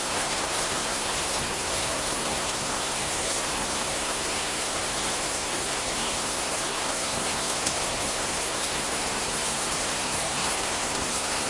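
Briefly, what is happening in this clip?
Steady rain falling, an even hiss dense with fine drop ticks.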